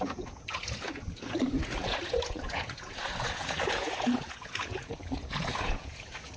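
Water splashing as a hooked fish thrashes at the surface beside a wooden boat and is scooped up in a landing net, busiest around the middle.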